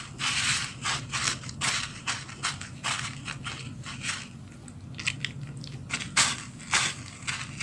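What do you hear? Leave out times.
Dry breadcrumbs crunching and scratching under fingers as macaroni balls are pressed and rolled in them on a metal tray.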